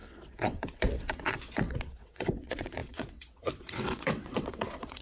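Fingers picking, tapping and scraping at a sealed cardboard Prizm basketball blaster box, an irregular string of sharp clicks and scratchy scrapes as the box resists opening.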